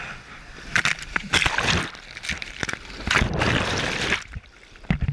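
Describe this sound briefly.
Shorebreak wave breaking and whitewater rushing and sloshing around a waterproof action camera held at water level on a bodyboard ride through a barrel.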